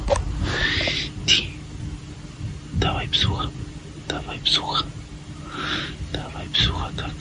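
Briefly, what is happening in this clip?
Soft, quiet whispering in short broken bits, with small rustles and clicks, over a faint steady low hum.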